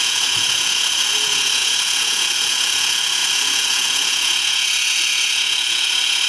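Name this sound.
air compressor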